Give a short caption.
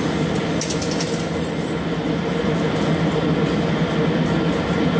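CNC vertical lathe cutting a large SS400 carbon-steel ring: a steady, loud machine hum and cutting noise, with scattered sharp ticks of steel chips striking the machine.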